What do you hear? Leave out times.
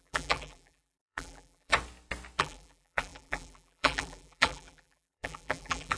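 Typing on a computer keyboard.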